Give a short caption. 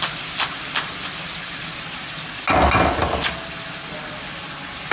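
Deep-fried nendran banana chips sizzling softly in hot oil in a steel pan, the sizzle fading away as the bubbling dies down, a sign the chips are fried through. Clinks and scrapes of a wire skimmer against the pan come through it as the chips are lifted out.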